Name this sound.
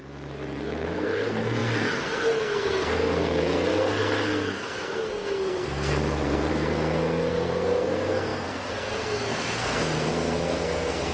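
truck engine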